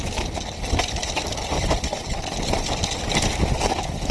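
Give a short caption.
Mountain bike descending a rough, rocky dirt trail, heard from a camera riding along: steady low rumble of wind buffeting the microphone and tyres running over gravel and stones, with constant small rattles and clicks from the bike bouncing over bumps.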